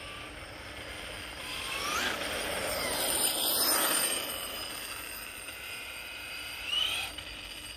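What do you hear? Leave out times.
Brushless electric motor of a 1:5-scale RC rally car accelerating flat out: a high whine that rises in pitch and grows loud.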